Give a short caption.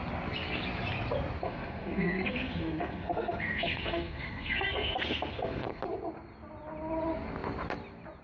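A mixed flock of Aseel chickens and helmeted guineafowl clucking and calling in a stream of short, pitched notes.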